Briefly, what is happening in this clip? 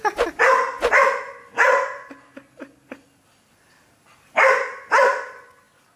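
Young golden retriever barking at a balloon.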